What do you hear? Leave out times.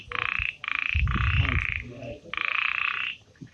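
A narrow-mouthed frog calling with its throat sac inflated.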